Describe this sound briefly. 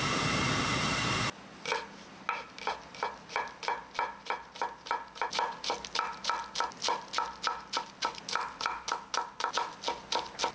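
Kitchen knife chopping green onions on a wooden cutting board.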